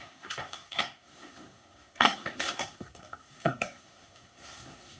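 Dishes and cutlery clinking and knocking as they are handled and set down on a table: a series of separate light knocks, the loudest about two seconds in.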